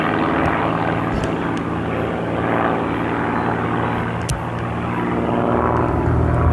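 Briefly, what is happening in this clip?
Extra aerobatic monoplane's piston engine and propeller droning during its aerobatic routine.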